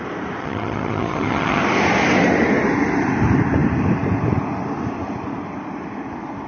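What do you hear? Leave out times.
A passing vehicle.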